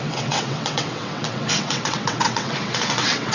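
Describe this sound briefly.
Steady hum and fan hiss, typical of a high-power tube amplifier's cooling blower running.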